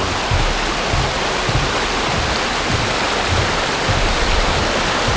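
Mountain creek rushing over rocks in a steady, even hiss, with a few soft low thumps underneath.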